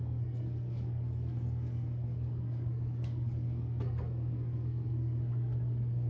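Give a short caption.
Laminar-flow cell-culture hood's blower fan running with a steady low hum, with a few light taps from items being handled inside the cabinet.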